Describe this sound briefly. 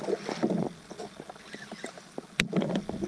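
Water splashing and slapping against a kayak hull as a hooked fish tows the kayak.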